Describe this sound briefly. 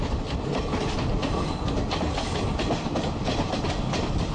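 Passenger train running along the track: a steady rumble with a rapid clickety-clack of wheels over the rail joints.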